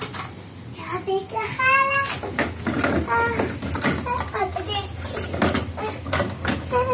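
Young children's voices in short bursts of chatter, with clicks and knocks of plastic toy kitchen parts being handled.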